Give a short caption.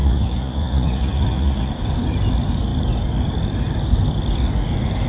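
Outdoor ambience: a steady high-pitched chorus of quickly repeated chirping calls over a continuous low rumble, with a few faint higher chirps scattered through.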